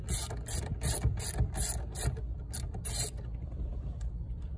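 Socket ratchet clicking in quick short runs as the 19 mm steering-wheel nut is backed off, stopping a little over three seconds in.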